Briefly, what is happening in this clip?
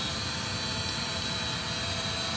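E88 mini camera quadcopter hovering close by, its four small propellers giving a steady buzzing whine.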